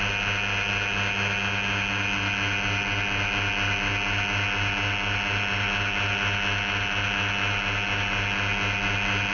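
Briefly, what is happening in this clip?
Paramotor engine and propeller running steadily at constant throttle in flight: a continuous motor drone that holds the same pitch throughout.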